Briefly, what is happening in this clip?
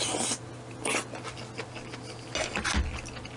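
Utensils clicking and knocking against a dish during eating, in a few short scattered sounds.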